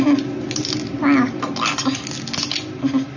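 Crunching and crackling as the crusted, broken housing of a destroyed smartphone is picked and pried apart by hand, in a string of short irregular cracks and scrapes over a steady low hum.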